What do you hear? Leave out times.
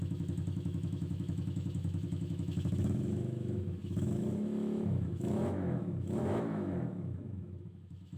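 Yamaha Jupiter Z motorcycle's four-stroke single-cylinder engine, breathing through a long under-engine racing silencer, starts up and idles.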